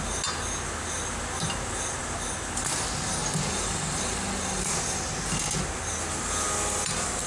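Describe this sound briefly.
Hammer-type riveting machine setting rivets in metal louver blade strips.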